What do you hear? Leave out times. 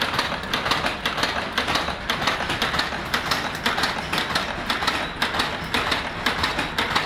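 Automatic wire-forming machine running at speed while it bends wire into small oval capsule-shaped links, making a fast, even metallic clatter of repeated strokes.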